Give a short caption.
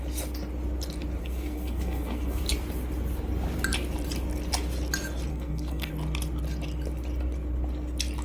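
Close-miked eating of spicy instant noodles with a metal fork: chewing and slurping.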